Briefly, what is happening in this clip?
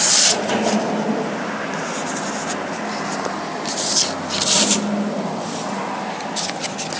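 Sheets of drawing paper being handled and moved through a stack, giving a few short rustles and slides of paper.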